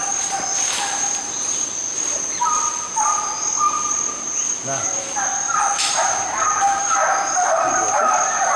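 Steady high-pitched insect drone in tropical forest, one unbroken tone. Fainter pitched calls come and go beneath it, busier from about the middle on.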